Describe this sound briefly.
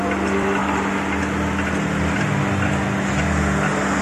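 Vintage Black Forest cuckoo clock with a one-day movement, its escapement ticking steadily, over a steady low hum.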